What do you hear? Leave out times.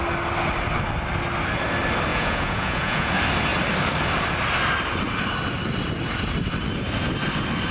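Boeing 767 jet airliner on final approach, passing low overhead with its turbofan engines running at approach power.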